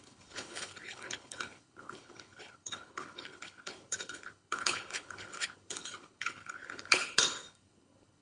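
A metal spoon stirring wet chili seasoning sauce in a bowl, with repeated clinks and scrapes against the bowl. The stirring stops near the end.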